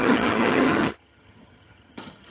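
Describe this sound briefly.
Handheld immersion blender running steadily in a bowl of boxed cake-mix batter, its motor hum wavering slightly in pitch as it works the mix.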